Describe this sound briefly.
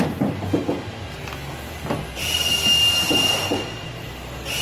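Pneumatic pop-rivet gun setting rivets in an aluminum canoe gunwale: a few clicks of the tool being placed.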